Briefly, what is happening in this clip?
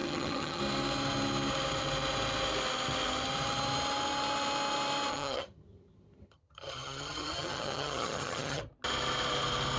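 Electric drill with a step drill bit boring through a plastic bottle cap.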